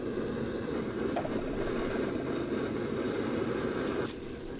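Portable gas camping stove burner running under a pot, a steady rushing noise; near the end its higher hiss drops away.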